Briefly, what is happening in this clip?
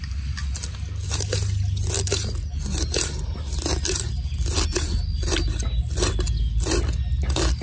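A meat cleaver chopping through a whole raw fish on a wooden chopping board.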